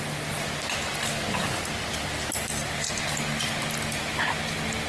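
Metal kitchen scissors snipping food over a grill pan: a handful of scattered sharp clicks and snips, with a faint steady low hum underneath.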